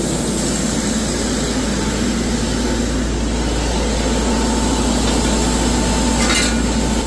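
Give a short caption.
Truck-mounted drill rig's diesel engine running at a steady speed.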